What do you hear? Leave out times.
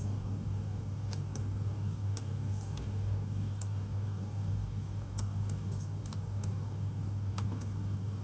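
Irregular clicking of a computer mouse and keyboard being worked.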